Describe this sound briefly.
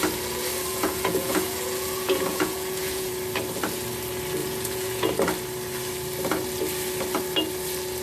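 Chicken and chopped vegetables sizzling in a frying pan as a wooden spatula stirs them, with irregular scrapes and knocks of the spatula against the pan over a steady low hum.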